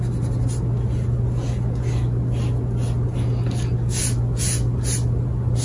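A block eraser rubbing pencil lines off drawing paper: a run of brisk back-and-forth scrubbing strokes, about two a second and louder in the second half, over a steady low hum.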